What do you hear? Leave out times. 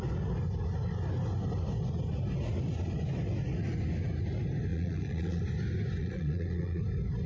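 Norfolk Southern freight cars (boxcars and covered hoppers) rolling steadily across a steel girder bridge, a continuous low rumble of wheels on rail.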